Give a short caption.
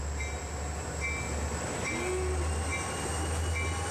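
CSX diesel freight locomotive horn blowing a long blast, a short one and another long one as the train approaches and passes, over the low rumble of the diesel engines.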